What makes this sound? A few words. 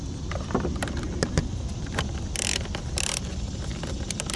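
ratchet wrench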